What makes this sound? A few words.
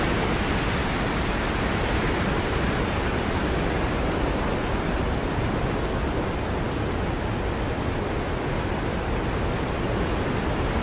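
rain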